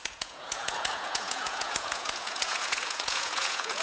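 Studio audience laughing and clapping. The claps start scattered and fill out into steady applause over crowd laughter about a second in.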